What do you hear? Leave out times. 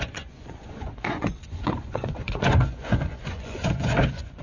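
Irregular clicks, knocks and scrapes of the stereo's metal case and the plastic dash surround being handled as the head unit is worked loose and slid out of its dashboard opening.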